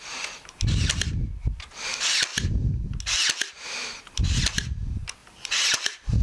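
Ryobi cordless brad nailer firing brads into Western red cedar, about five or six shots in a row. Each shot is a short whir of the tool's motor ending in a bang.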